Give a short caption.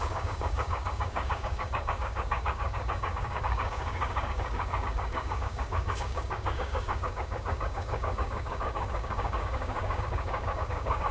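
QJ class steam locomotive hauling a freight train, its exhaust beating in fast, steady chuffs that grow slightly louder as it approaches.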